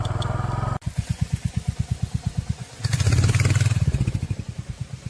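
Royal Enfield Hunter 350's single-cylinder engine idling with an even thump, swelling louder for about a second near the middle.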